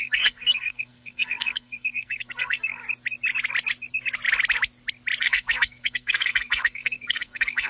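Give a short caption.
Quail calling over and over in a dense run of short, sharp chirps.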